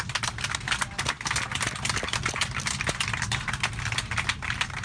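Many passengers clapping in an airliner cabin, a dense steady patter of claps over the low hum of the aircraft.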